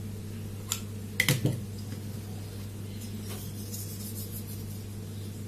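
Light clicks and knocks from hands handling a cardboard template, scissors and mask fabric, the loudest a quick pair about one and a half seconds in, with faint rustling later, over a steady low hum.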